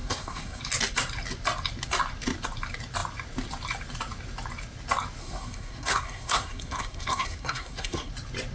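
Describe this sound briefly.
Jindo dog chewing dried chicken feet.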